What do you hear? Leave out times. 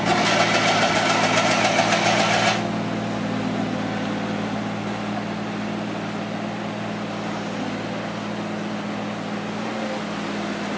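Avant 635 compact loader's engine running steadily while its Slanetrac hedge trimmer's reciprocating finger-bar cutter chatters through hedge growth.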